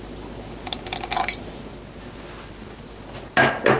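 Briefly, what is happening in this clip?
A stick (immersion) blender motor runs in short bursts in a glass beaker of egg yolks and oil, emulsifying mayonnaise.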